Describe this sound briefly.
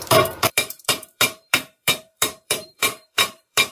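Chipping hammer striking slag off a freshly laid stick-weld bead on steel plate.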